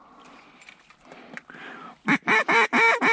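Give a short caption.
A duck call blown to imitate a mallard hen.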